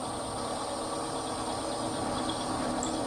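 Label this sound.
milling machine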